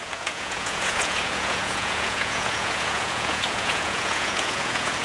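Light drizzle falling: a steady hiss with scattered drop ticks.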